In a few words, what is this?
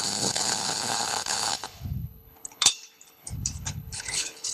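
welder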